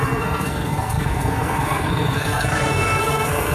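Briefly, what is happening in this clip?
Vehicle horns honking in busy road traffic over a steady low rumble of engines.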